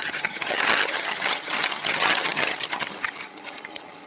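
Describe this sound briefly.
Clear plastic packaging crinkling and crackling as it is handled.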